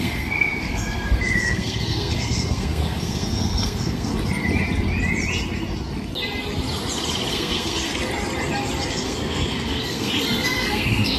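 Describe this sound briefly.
Outdoor woodland ambience: small birds chirp briefly now and then over a low, steady background noise.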